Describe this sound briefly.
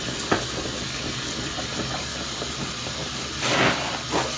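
Faucet running steadily into a sink full of soapsuds, with a few short wet squelches as a soapy bath sponge is squeezed and wrung out by hand.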